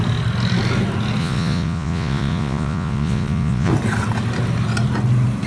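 Raw chicken pieces frying in spiced oil in a wok, sizzling with an even hiss as they are stirred with a ladle, with a few sharp knocks of the ladle against the pan: at the start, about three and a half seconds in and near the end. A steady low hum runs underneath.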